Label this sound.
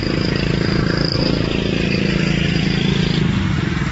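vehicle engine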